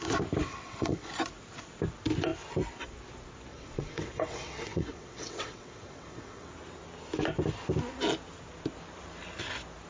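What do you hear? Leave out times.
Kitchen knife cutting limes into wedges on a wooden cutting board: sharp knocks of the blade meeting the board, in uneven clusters, over a background of buzzing insects.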